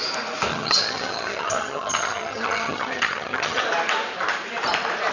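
Table tennis balls clicking off bats and the table in an irregular patter of sharp pings, from the rally at the near table and others nearby in the hall, over a background of people talking.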